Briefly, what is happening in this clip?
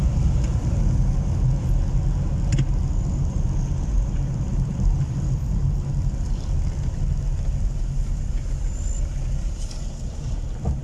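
Car driving slowly, heard from inside the cabin: a low engine and tyre rumble that fades as the car slows to a stop, leaving a quieter steady hum.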